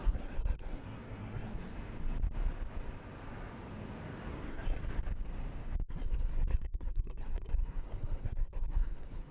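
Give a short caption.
Diesel engines of trucks and a Volvo L180H wheel loader working a sugar beet pile, heard under a dense rushing noise.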